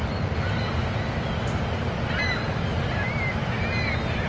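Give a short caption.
Steady low rumble of an approaching Great Lakes self-unloading freighter's engines, with short chirping calls from water birds now and then over it.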